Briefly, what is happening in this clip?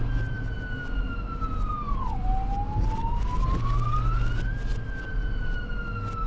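Ambulance siren sounding in a slow wail.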